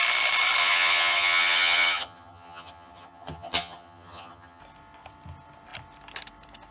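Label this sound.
camera motor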